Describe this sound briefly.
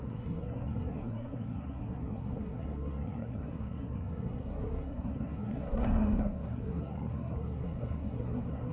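Steady drone of a Zenith CH 701 STOL's ZD C100 engine, a Rotax 912ULS clone, and its propeller, heard through the cockpit intercom during the approach and landing.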